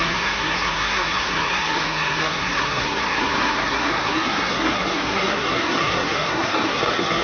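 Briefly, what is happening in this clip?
Countertop blender running steadily as it purées cocoyam with water into a smooth paste.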